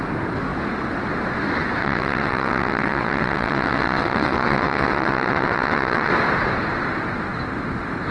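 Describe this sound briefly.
Ocean surf breaking and washing up a sandy beach.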